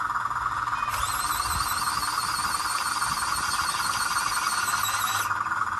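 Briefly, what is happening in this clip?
Whine of small electric motors in radio-controlled construction models.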